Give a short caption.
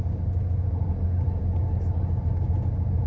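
Steady low engine and road rumble of a coach bus, changing abruptly several times.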